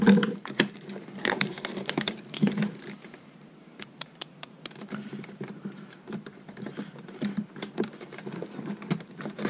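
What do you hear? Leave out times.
Stiff plastic packaging on a calculator box being pried and picked at by hand: irregular clicks, scrapes and crackles as it resists opening.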